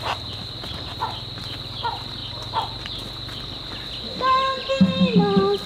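Rural outdoor ambience: a steady high insect drone with short chirping bird calls repeating every second or so. From about four and a half seconds in, a voice sings in long held notes that step down in pitch.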